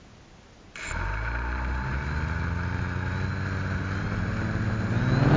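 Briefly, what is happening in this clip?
Brushless motors and propellers of a Hoverthings Flip Sport quadcopter, heard through its own onboard camera.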